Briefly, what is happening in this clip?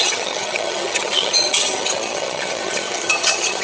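Metal spoon clinking and scraping against a bowl while scooping up the last noodles and broth: scattered clinks.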